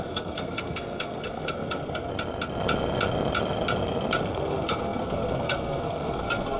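Propane fire pit burning with a steady rushing flame that grows a little louder about two and a half seconds in. Over it runs a series of sharp ticks that gradually slow from several a second to about one every second.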